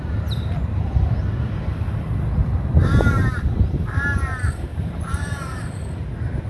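A crow cawing three times, about a second apart, over a low steady rumble.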